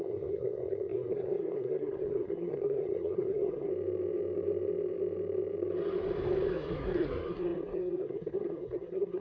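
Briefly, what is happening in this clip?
A steady motor hum.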